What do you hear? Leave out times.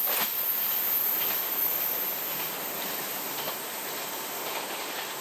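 A JR 381 series electric limited express passing close by on curved track.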